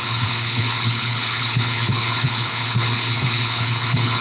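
Soft, irregular low taps of a stylus on a touchscreen while words are handwritten, over a steady low hum and hiss.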